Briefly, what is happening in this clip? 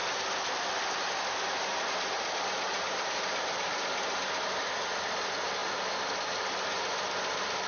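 Rice combine harvester's engine and machinery running steadily at a constant speed.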